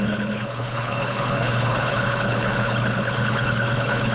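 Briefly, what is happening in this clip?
Metal lathe running steadily, its motor and gear drive giving a constant whine and hum, while a radius form tool cuts a contour on the edge of the spinning metal part. A low hum swells briefly several times.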